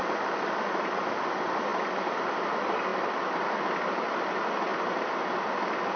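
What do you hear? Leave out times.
Steady, unchanging mechanical whirring noise with faint steady tones running through it.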